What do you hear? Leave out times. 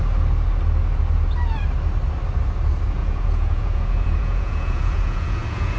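Oil tanker truck's diesel engine running at steady road speed, heard from inside the cab as a low, even drone with road noise.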